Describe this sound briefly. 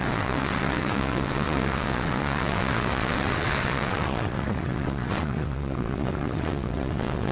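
Polaris Sportsman 570 ATV's single-cylinder engine running under way.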